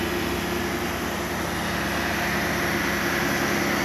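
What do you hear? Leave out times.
Vermeer BC1000XL wood chipper's engine running.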